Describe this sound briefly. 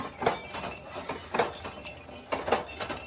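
Flywheel-driven mechanical power press shearing steel bars into short pieces.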